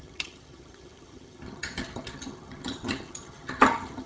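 Small wax taper candles clicking and rustling together as a bundle of them is handled, a run of light clicks with one sharper knock near the end.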